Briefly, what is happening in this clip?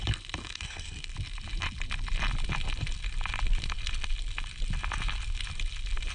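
Underwater sound picked up by a diving camera.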